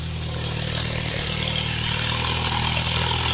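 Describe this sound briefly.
Massey-Harris Pony tractor's small four-cylinder flathead petrol engine idling steadily.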